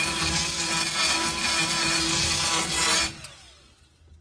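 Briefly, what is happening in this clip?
A power tool cutting into the dash panel for a gauge, running steadily with a hissing, grinding sound.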